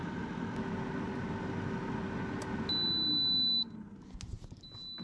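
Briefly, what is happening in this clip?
Electric air fryer's fan running steadily.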